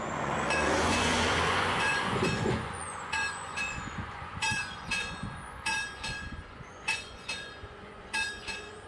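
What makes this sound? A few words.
crossing bell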